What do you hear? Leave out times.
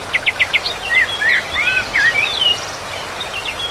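Small songbirds chirping and trilling in clusters of quick high notes with short lulls between, over a steady background hiss.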